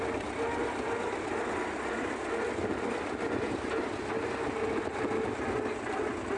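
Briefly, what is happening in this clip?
Farm tractor engine running as the tractor drives along in third gear.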